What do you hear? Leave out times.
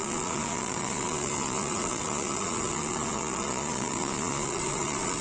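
Engine of the vehicle being driven, running steadily under load on a climb.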